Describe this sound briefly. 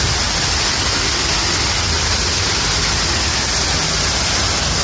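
Steady, unbroken rush of water from a fountain splashing into a pond.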